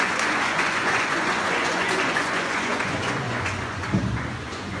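Congregation applauding, a dense patter of many hands clapping that eases slightly after a few seconds and cuts off suddenly near the end.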